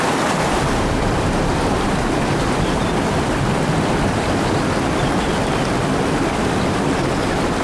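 Small mountain stream rushing over rocks: a louder riffle at first, settling about half a second in to a softer, steady flow of water.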